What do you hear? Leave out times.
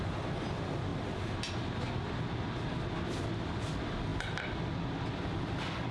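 Steady low rumble of a professional kitchen's ventilation and equipment.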